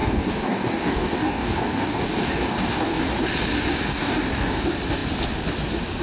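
A Class 313 electric multiple unit moving through the station, its wheels rumbling and clicking steadily over the rails. There is a brief hiss about three and a half seconds in and a sharp crack near the end.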